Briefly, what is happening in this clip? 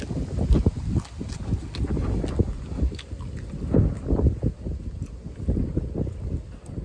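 Wind buffeting the microphone in uneven gusts, with close-up chewing and mouth sounds from eating fries.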